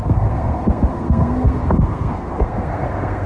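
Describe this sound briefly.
Handling noise on a hand-held camera's microphone: scattered knocks and clicks over a low steady hum.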